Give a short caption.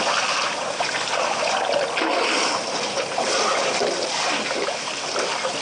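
A herd of African elephants drinking at a waterhole close to the microphone: steady splashing and trickling of water from their trunks.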